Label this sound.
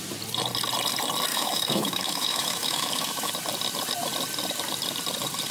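draining coolant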